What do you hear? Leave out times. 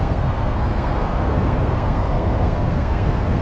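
Steady road noise of a moving car: an even, low rumble of tyres on asphalt and passing air, with no engine revving or other distinct events.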